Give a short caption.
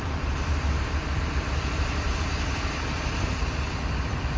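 GMC truck's engine running steadily, heard from inside the cab as the truck drives slowly, with a constant low drone and road noise.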